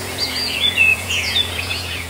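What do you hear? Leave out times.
Background soundtrack of a sustained low drone with birdsong chirping over it, fading out steadily to silence.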